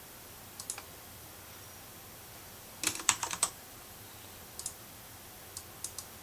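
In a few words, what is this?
keyboard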